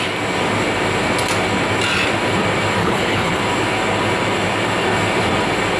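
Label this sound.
utensils on plate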